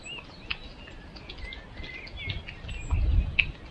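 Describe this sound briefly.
Small songbirds chirping and trilling on and off throughout.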